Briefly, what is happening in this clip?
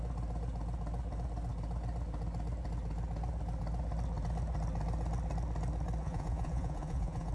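2019 Harley-Davidson Road King's V-twin engine running at idle, heard close to the exhaust, freshly started and running steadily.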